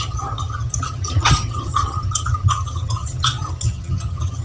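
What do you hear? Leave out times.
Two people chewing and eating curried snapper head and rice with their hands: wet chewing mouth sounds with frequent short sharp clicks and low thuds throughout.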